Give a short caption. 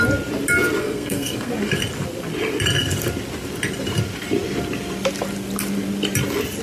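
Cutlery clicking and clinking against a dish at irregular intervals, with chewing of crispy chicken salad underneath.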